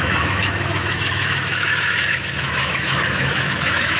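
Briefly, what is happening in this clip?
WDG4G diesel locomotive accelerating past with a freight train.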